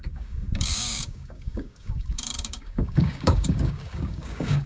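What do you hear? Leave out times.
Wind rumbling on the microphone with knocks and handling noises on a small fishing boat as a fish is played on a rod.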